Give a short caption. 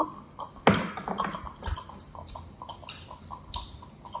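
Baby monkey drinking milk from a plastic cup: a run of small sips, swallows and cup clicks.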